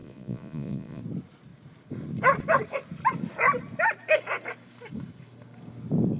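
Herding pups yipping, a quick run of about a dozen short, high barks starting a couple of seconds in and lasting about two and a half seconds.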